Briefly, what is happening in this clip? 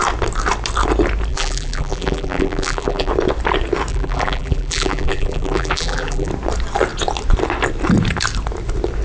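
Close-miked eating: masala chicken bitten off the bone and chewed, with many irregular sharp mouth clicks and smacks.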